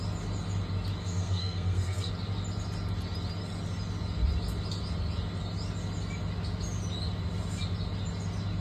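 Rosy-faced lovebirds giving faint, short high chirps scattered through, over a steady low hum, with a soft bump about four seconds in.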